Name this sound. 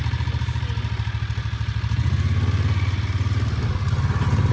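utility vehicle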